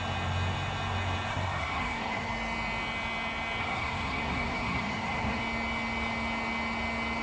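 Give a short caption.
Electric heat gun running steadily on its heat setting, its fan blowing with a low hum and a high whine, as it shrinks heat-shrink butt connectors on the stator wires.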